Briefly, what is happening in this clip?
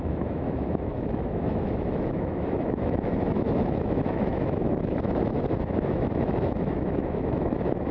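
Wind rushing and buffeting over a helmet-mounted Contour +2 action camera's microphone as a skier descends a run.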